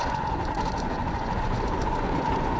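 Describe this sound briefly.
Armstrong MT500 military motorcycle's single-cylinder engine running as the bike is ridden along, with steady wind and road noise on the bike-mounted microphone.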